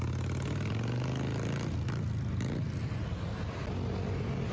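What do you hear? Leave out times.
Harley-Davidson Sportster 1200's V-twin engine running loud as the motorcycle rides off.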